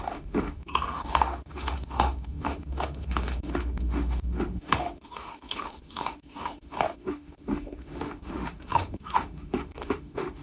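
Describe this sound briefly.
Close-up chewing of soaked chalk chunks.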